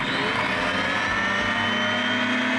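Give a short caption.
Witt MyCook Touch multicooker's blade motor chopping garlic.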